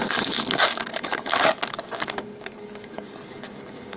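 A trading-card pack's foil wrapper being torn open and crinkled by hand, loudest in the first two seconds. It then dies down to faint rustles and clicks as the cards are handled.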